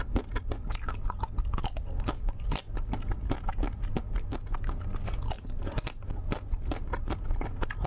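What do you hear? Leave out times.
Close-miked biting and chewing of a frozen ice cream bar on a stick: a dense, continuous run of crunches and mouth noises, over a steady low hum.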